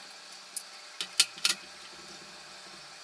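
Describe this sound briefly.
Metal tools and workpieces handled on a workbench.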